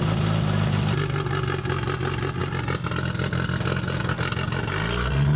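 Turbocharged 2.3-litre Ford four-cylinder engine, swapped into a Datsun 240Z, idling steadily just after being started for the first time in a few months. About four and a half seconds in, the revs rise and it gets louder.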